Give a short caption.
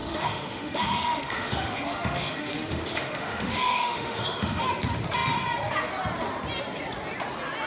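A basketball bouncing on a hardwood gym floor during play, the strikes repeating throughout, with voices shouting in the gym.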